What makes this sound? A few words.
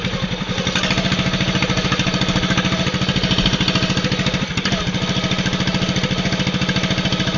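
lawn mower engine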